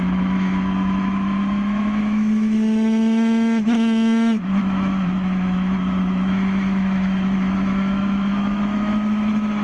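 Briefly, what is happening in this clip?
2008 Yamaha R1's inline-four engine running hard on track, its pitch rising and falling through the corners, with a few quick dips where it changes gear.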